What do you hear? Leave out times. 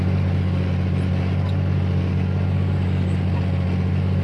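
Oliver 1855 tractor's six-cylinder turbo diesel running steadily at working speed.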